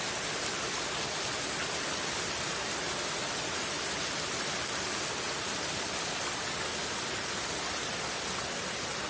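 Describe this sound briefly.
Shallow waterfall: water rushing steadily over rock ledges and small cascades close to the microphone.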